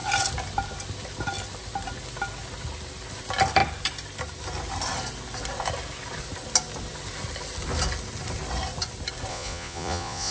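Chicken frying in a pan with onion and spice masala, stirred with a utensil: a steady sizzle with scattered scrapes and clicks of the utensil against the pan.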